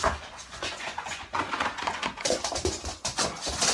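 A dog moving about close by, its paws and claws making a run of quick irregular taps and scuffles.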